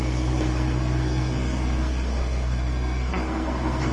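Komatsu PC78UU mini excavator's diesel engine running steadily under work as the machine swings and digs, with a single sharp knock about three seconds in.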